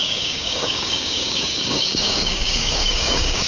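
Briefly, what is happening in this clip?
Forest insects calling.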